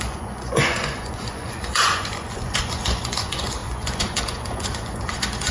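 Scattered small clicks and scrapes of a screwdriver and a plastic ceiling-fan light kit being adjusted and seated on the fan's switch housing, with one sharp click about one and a half seconds in.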